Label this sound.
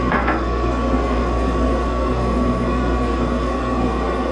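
room tone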